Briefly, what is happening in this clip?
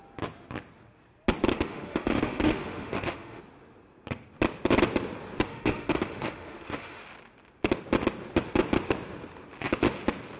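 Aerial fireworks display: salvo after salvo of shells bursting.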